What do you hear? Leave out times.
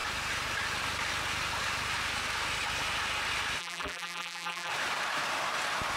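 Battery-powered TOMY Plarail toy trains running on plastic track: a steady whirr of small motors with the wheels clattering over the track.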